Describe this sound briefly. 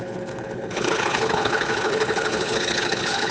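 Craftsman scroll saw running.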